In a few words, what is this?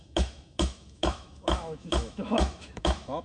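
hammer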